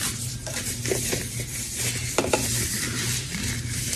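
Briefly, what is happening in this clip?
Disposable plastic gloves rustling and crinkling faintly as they are pulled on and worked down over the fingers, in irregular strokes over a low steady hum.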